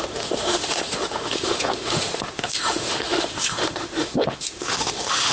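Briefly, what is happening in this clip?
Close-miked biting and chewing of ice coated in matcha green tea powder: many crisp crunches in quick, irregular succession.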